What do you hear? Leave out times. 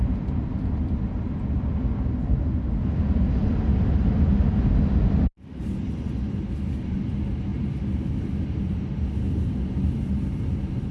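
Running noise of an E6 series Shinkansen heard inside the passenger car at speed: a steady, loud low rumble with a hum.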